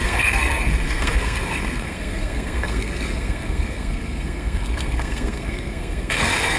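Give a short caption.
Rushing river water splashing around a kayak as it runs shallow rapids, a steady rush with a few knocks.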